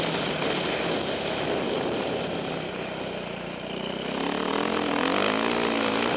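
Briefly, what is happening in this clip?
2006 Yamaha YZ450F dirt bike's four-stroke single-cylinder engine being ridden, its note rising and falling with the throttle.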